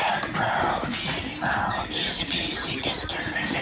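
A person whispering, breathy and without voice.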